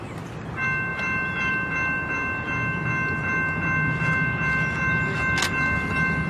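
Freight train approaching: a steady high sound made of several tones sets in about half a second in and holds, over a low locomotive rumble that grows louder.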